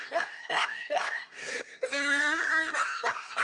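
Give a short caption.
A person laughing hard.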